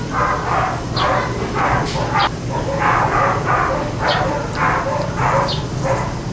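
A dog barking over and over in the background, about two barks a second.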